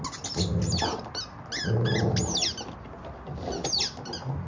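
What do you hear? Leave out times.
Squeaker in a rubber dental chew toy squeaking again and again as a Rottweiler bites down on it: clusters of short, high squeaks that bend in pitch.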